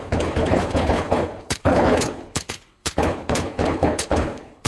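Gunfire in a night raid scene: a rapid, dense volley of shots that thins after a couple of seconds into separate shots and short bursts, each with a ringing tail.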